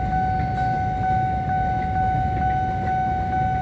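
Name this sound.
level crossing bell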